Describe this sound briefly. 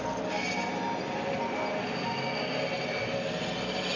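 Soundtrack of a video-monitor art installation played through its ring of screens, each running the same film out of step: a dense, steady mix of muffled voices and noise.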